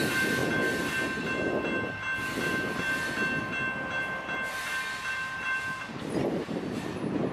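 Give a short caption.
Railroad grade-crossing signal bells ringing steadily while the freight train's cars rumble and clatter through the crossing and move away.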